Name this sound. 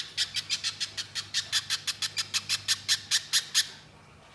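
spiderhunter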